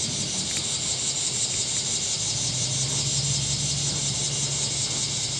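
Summer evening insect chorus, crickets, a steady high-pitched trilling with a rapid even pulse.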